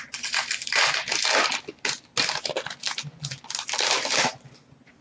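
Trading card pack wrapper being crinkled and torn open by hand: irregular rustling bursts for about four seconds, stopping near the end.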